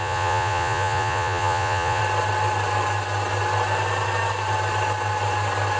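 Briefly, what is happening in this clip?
Sherline micro lathe running at maximum speed, turning aluminium with a homemade carbide insert: a steady motor whine over a constant hum.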